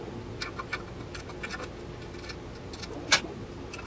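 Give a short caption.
A wrench working the nuts that hold a Norton Commando's alternator stator on its studs: a run of light metallic ticks and clicks, with a few sharper clinks of tools.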